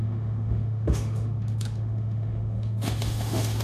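Plastic packaging wrap crinkling as it is handled, first a few light ticks and then, from about three seconds in, a steady run of crinkling.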